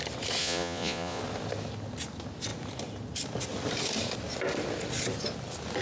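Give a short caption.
Scattered light clicks, taps and short scrapes of hand tools against a wooden sill plate, from a tape measure and a speed square handled while the stud layout is marked out.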